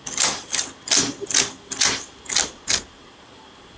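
Keystrokes on a computer keyboard: about ten irregular taps over the first three seconds, then the typing stops.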